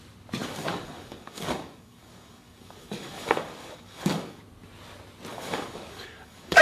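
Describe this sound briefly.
Taekwondo practitioner performing Taegeuk 2 Jang.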